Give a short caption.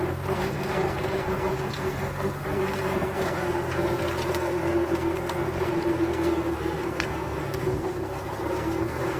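John Deere tractor's diesel engine running steadily under load while driving a rear-mounted rotavator that churns grass and soil.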